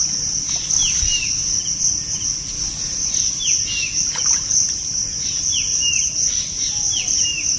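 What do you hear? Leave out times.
A steady, high-pitched insect drone.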